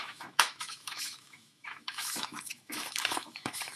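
Paper rustling and crinkling as a large picture book is handled and its pages are turned, in a series of soft, irregular strokes.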